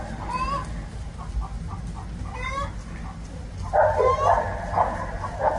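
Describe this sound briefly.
Chickens clucking and calling.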